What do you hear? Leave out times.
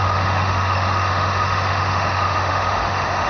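Electric heat gun running steadily, its fan blowing hot air.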